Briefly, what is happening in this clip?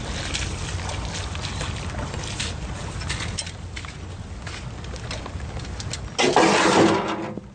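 Boots sloshing and splashing through ankle-deep floodwater and waterlogged grass in uneven steps, over a steady low rumble.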